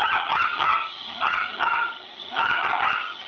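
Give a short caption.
Schnauzers barking and yipping in rapid volleys at a running vacuum cleaner, whose steady motor hum and whine run underneath.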